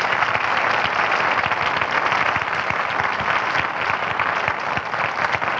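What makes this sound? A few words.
applause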